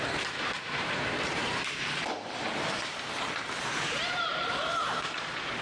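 Ice hockey game heard from the stands: sticks and puck clacking on the ice and boards, with a loud sharp crack about two seconds in, over spectator chatter and shouted voices.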